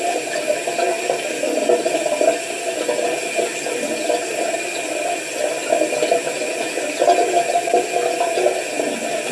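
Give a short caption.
Bathroom tap running steadily into a sink, the water rushing without a break while the face is washed.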